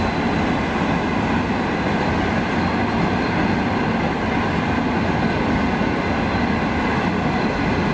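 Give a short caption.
Loaded ballast hopper wagons of a freight train rolling past at steady speed: a continuous rumble and clatter of steel wheels on rail, with a steady high-pitched squeal ringing above it.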